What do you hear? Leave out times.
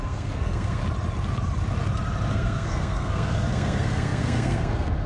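Indian Chief Bobber's 116 cubic-inch V-twin engine running as the motorcycle is ridden, steady and heavy in the low end.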